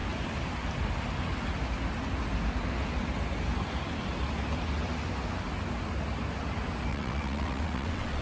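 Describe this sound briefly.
Steady city road traffic, cars and buses driving around a roundabout with continuous tyre and engine noise.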